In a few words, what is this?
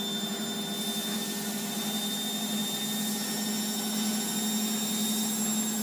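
hum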